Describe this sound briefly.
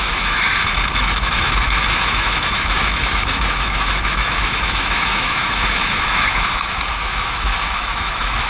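Steady rush of air past the camera during paraglider flight.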